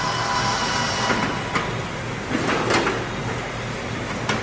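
Hangar workshop noise: a steady background din broken by four sharp knocks, the loudest about three seconds in.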